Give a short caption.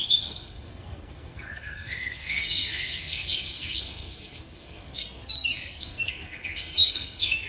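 Small songbirds chirping and twittering in quick runs of high notes, in four bouts separated by short lulls, over a steady low rumble.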